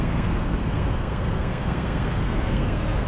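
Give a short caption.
Busy street traffic of motorbikes and cars heard on the move, a steady road and engine rumble throughout.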